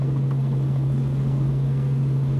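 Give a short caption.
Helicopter in flight, heard from on board: a loud, steady drone of engine and rotors with a strong constant hum that does not change.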